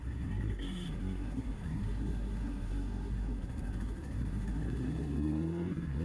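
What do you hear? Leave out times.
Kawasaki ZX-10R's inline-four engine and exhaust on the move. It runs at low revs.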